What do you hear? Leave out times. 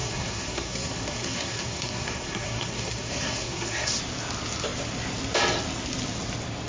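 Food sizzling and crackling as it grills.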